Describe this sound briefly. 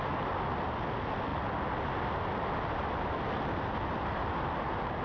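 Cessna 172's four-cylinder piston engine and propeller droning in level cruise flight, mixed with rushing airflow, a loud steady noise that does not change.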